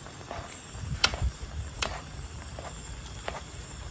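A metal spoon clicking a few times against a frying pan while it spoons a simmering cream sauce over chicken breasts, with the sauce bubbling softly underneath.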